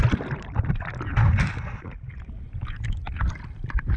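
Sea water splashing close to the microphone as a child churns the water with her hands. The splashing is heavy for about the first two seconds, then turns into lighter, scattered splashes.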